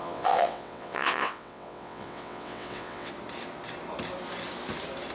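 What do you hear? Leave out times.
Metal clinks of small steel tools being handled at a bench drill's chuck while a bit is fitted.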